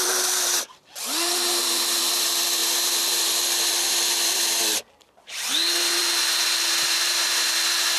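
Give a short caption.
Cordless drill running into the timber frame in three long runs, each spinning up with a quick rising whine; the first run is the loudest.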